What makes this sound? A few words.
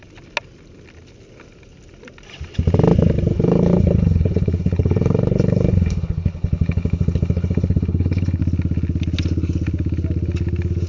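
motorcycle engine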